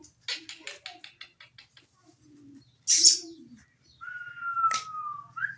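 Scattered soft clicks and ticks, then a short hiss about three seconds in. After that comes one long whistled note that drifts slightly down in pitch and turns upward at its end.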